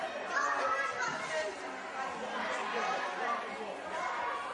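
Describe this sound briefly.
Many children's voices chattering and calling out at once, overlapping into a steady crowd babble.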